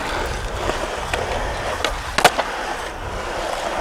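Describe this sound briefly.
Skateboard wheels rolling over rough asphalt, with sharp wooden clacks of the board being popped and landed in flatground flip tricks.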